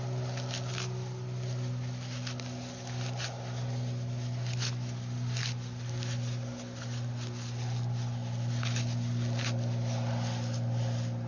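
Dry grass tinder crackling in irregular sharp snaps as it is rubbed and pulled apart between the hands, over a steady low hum.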